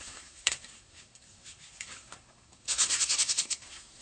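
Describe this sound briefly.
Large chipboard panels rubbing and knocking as they are handled against a wooden wall frame.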